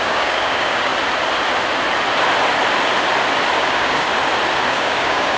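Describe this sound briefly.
Steady hiss of rain falling on a station platform and tracks, even and unbroken.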